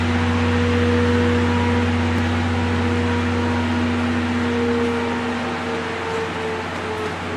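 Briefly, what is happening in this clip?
Steady electrical hum from a stopped electric train's onboard equipment, with one tone that slowly falls in pitch.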